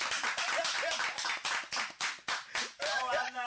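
Hand clapping in a quick, steady run of sharp claps, several a second, with speech coming back in near the end.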